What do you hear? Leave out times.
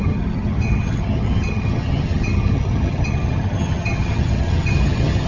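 Metra MP36PH-3S diesel locomotive No. 404 running light.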